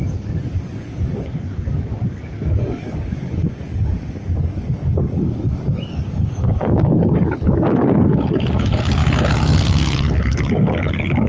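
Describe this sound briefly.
Wind buffeting the microphone with a steady low rumble over the sound of surf breaking on the beach.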